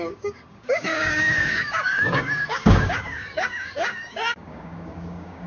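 People laughing and shrieking, with one heavy thud about two and a half seconds in as a wooden wardrobe door comes down.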